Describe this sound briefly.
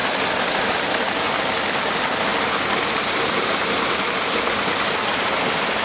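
A small mountain stream cascading over boulders.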